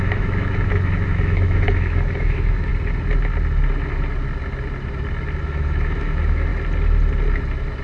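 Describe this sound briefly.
ATV engine running steadily under way on a rough, rocky trail, with scattered knocks and rattles from the machine over bumps.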